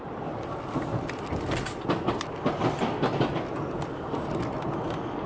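Steady car road noise inside the cabin while driving across a steel truss bridge, with a run of irregular clunks from about one and a half seconds in.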